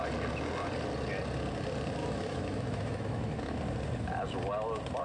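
Small open-wheel race car engines and a four-wheeler idling steadily on a dirt track during a caution, with a voice heard briefly near the end.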